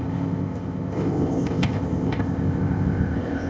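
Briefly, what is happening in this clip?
Lille VAL rubber-tyred automatic metro train running through a tunnel, heard from inside.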